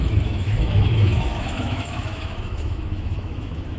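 Auto-rickshaw engine running as it passes close by, loudest about a second in, over steady street noise.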